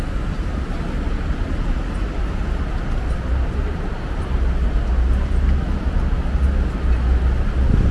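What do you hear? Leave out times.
City street traffic.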